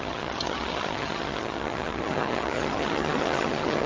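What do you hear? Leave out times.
Rushing whitewater of a class 2 river rapid, a steady wash that grows gradually louder as the kayak closes in and runs down into it, with a few sharper splashes.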